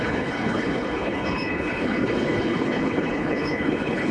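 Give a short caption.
GO Transit bilevel passenger coaches rolling past at close range: a loud, steady rumble of wheels on the rails, with a high, steady squeal of wheels held over it.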